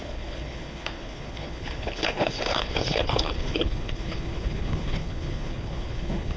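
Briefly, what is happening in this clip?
Cardboard boxes and crumpled packing paper being handled.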